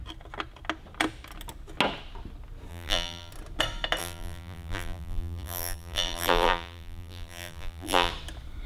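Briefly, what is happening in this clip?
Small hand ratchet clicking in irregular runs with metal clinks, as the cover screws on a GM HEI distributor cap are driven in after a coil change.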